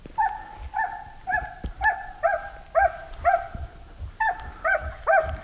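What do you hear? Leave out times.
Hunting dogs barking in quick runs, at least two voices overlapping at times.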